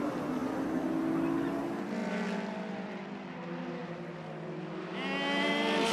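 Stock car engines running at speed around a short oval track, several cars at once. The engines get louder near the end as cars draw closer.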